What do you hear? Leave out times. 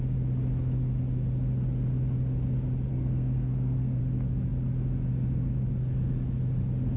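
Single-engine high-wing plane's piston engine running at full throttle on the takeoff roll, a loud steady drone with a constant low hum.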